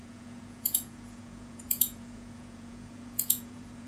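Computer mouse button clicks: three quick press-and-release pairs about a second apart, over a faint steady hum.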